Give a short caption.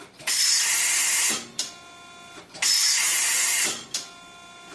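Gerber MultiBender MR487 steel-rule processor running through its cycle.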